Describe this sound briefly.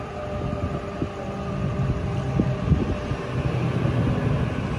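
Tangara double-deck electric train pulling into the platform.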